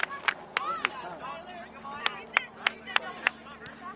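Distant voices of players and spectators calling across an outdoor soccer field, with a string of sharp clicks, a run of them about three a second in the second half.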